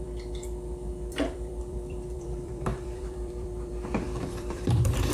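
Light clicks and a louder knock about four and a half seconds in, followed by a brief rustle, from handling a cooking-oil bottle while filling a deep fryer. A steady hum runs underneath.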